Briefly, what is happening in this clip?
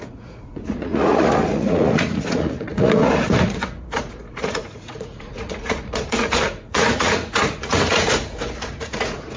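Hard plastic clicks, knocks and clatter from a laser printer's paper tray being pushed and jiggled while it refuses to close all the way, and from the printer being shifted and tilted on the table. The knocks come irregularly, some in quick runs.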